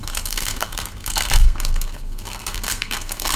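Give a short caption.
Trading card pack wrappers crinkling and tearing in irregular bursts as packs are torn open and handled.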